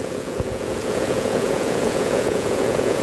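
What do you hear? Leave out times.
Heavy rain pouring down and drumming on a tent tarp.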